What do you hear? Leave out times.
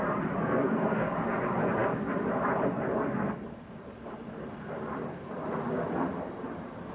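MiG-21UM jet's single Tumansky R-11 turbojet engine, a loud rough jet noise as the aircraft flies overhead.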